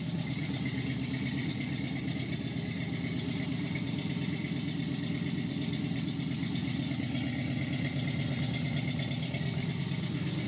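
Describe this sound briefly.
Third-generation Camaro's cammed 5.0-litre V8 idling steadily, its vacuum leaks cured, at an idle the owner guesses is still a bit high.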